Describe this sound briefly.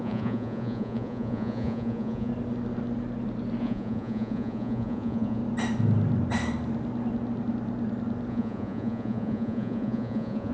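Steady electrical hum of reef aquarium pumps and equipment, with a few sharp clicks.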